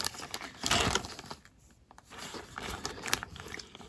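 Thin clear plastic bag holding model kit sprues crinkling and rustling in irregular bursts as it is handled, with a short pause about halfway through.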